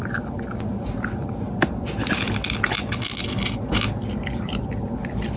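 Cat eating dry kibble from a small bowl: irregular crisp crunches, thickest about two to three and a half seconds in.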